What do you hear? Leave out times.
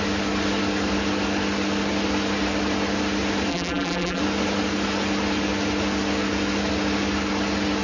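Hoover H Wash 300 Plus front-loading washing machine running its wash tumble: the drum motor hums steadily as the drum turns the laundry through the water.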